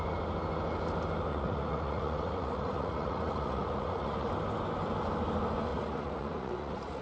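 Diesel locomotive approaching slowly, its engine running with a steady low drone.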